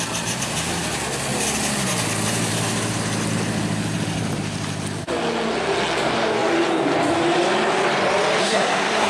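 A car engine running nearby, its pitch stepping up about two seconds in. It cuts off suddenly about five seconds in to drift cars on a track, their engines revving and rising and falling in pitch amid a steady rush of tyre noise as they slide.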